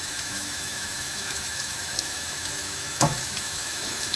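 Breadcrumbed chicken strips frying gently in shallow olive oil in a non-stick pan: a faint steady sizzle with small crackles. A single knock sounds a little past three seconds in.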